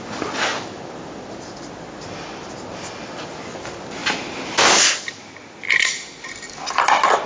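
Handling noises from working on the engine with a marker pen and a compression tester: a few sharp clicks and knocks, with one short loud burst of noise about four and a half seconds in, a second brief one about a second later and a quick cluster of clicks near the end.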